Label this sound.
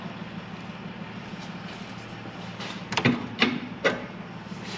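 tool knocks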